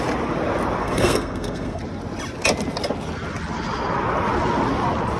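Steady road traffic noise, with a single sharp knock about two and a half seconds in.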